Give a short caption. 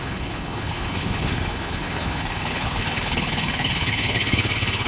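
Idling and slow-moving road traffic, engines running steadily.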